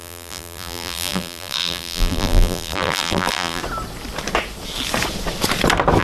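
A door being handled: a run of sharp knocks and clatter over several seconds, with a low rumble of handling noise about two seconds in.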